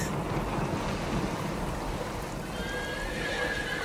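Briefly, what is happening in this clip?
A horse whinnying.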